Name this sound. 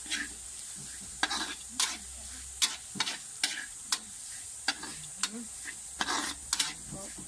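spatula stirring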